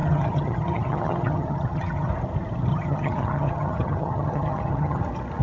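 Harbour water lapping and gurgling, with small irregular splashes over an uneven low rumble.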